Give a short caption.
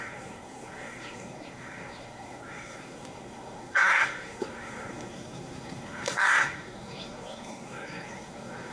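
Rook cawing: about twenty short caws in uneven runs, some in quick clusters.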